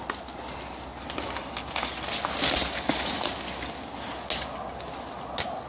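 Rustling and crackling of moss, twigs and leaf litter as a hand searches through ground cover, with a handful of sharp snaps or clicks, the loudest near the middle.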